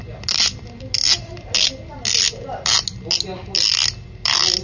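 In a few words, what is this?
fishing reel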